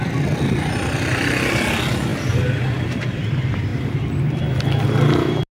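Steady city street traffic noise of cars on the road around a square, with voices in the background. The sound cuts out for a moment near the end.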